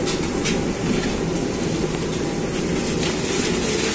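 Suburban electric train running, heard from on board: a steady low rumble with scattered clicks from the wheels on the track.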